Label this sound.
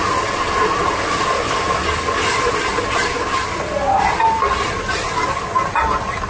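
frying pan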